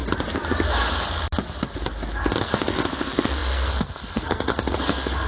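Fireworks display at full intensity, many shells and ground pieces going off together: a dense, continuous rapid crackling and popping over a low rumble of booms.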